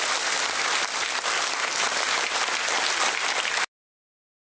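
Audience applauding, dense clapping that cuts off suddenly about four seconds in.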